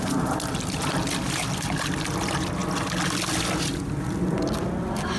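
Steady wind rumble on the microphone, with water sloshing at the edge of a pond and scattered light clicks and rustles.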